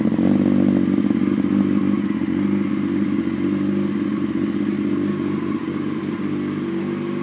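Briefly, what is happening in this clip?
2001 Yamaha R6's 600 cc inline-four engine idling steadily through a Two Brothers full exhaust.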